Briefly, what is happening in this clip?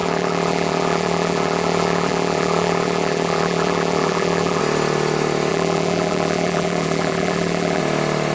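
Harbor Freight Central Pneumatic 2 HP 29-gallon oiled cast-iron air compressor (model 68127) running steadily, its electric motor driving the pump to fill the tank.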